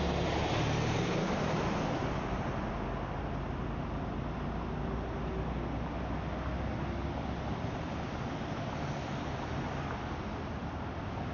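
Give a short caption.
Steady highway traffic and idling heavy-vehicle engines, with a low rumble that swells as vehicles pass.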